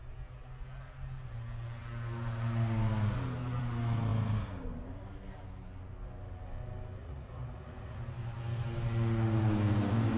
british motorcycle grand prix ... moto three free practice two ... dpa 4060s on t bar on tripod to zoom f6 ...